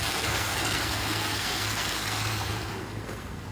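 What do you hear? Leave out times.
Water gushing out of a concrete culvert pipe and over its concrete apron.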